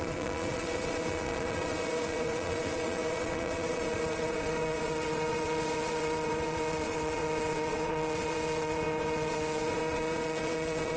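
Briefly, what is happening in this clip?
Motor and new propeller of a radio-controlled flying wing in flight, picked up by its onboard camera: a steady whine of several stacked tones over rushing wind.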